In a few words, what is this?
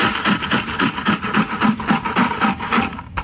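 bucket of rocks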